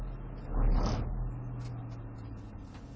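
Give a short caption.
Patrol car's tyres running onto the highway shoulder: two loud rumbling bursts.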